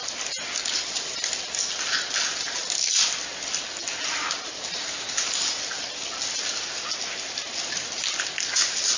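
Scattered faint crackling and rustling from a quietly seated congregation as the communion bread is passed and broken, with a louder rustle about three seconds in and a few sharp clicks near the end.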